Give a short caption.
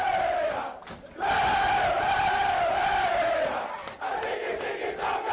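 A large group of men chanting loudly in unison, a short falling phrase repeated over and over with brief breaks between.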